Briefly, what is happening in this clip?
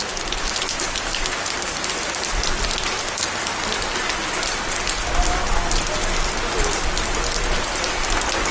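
Heavy rain pouring down.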